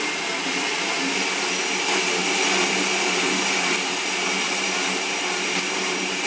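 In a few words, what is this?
stand mixer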